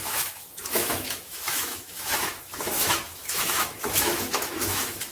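A hand mixing bone-in chicken pieces through a thick masala marinade of spices, fried onions and shallots in a stainless steel pan, squishing and turning them with repeated strokes about three a second.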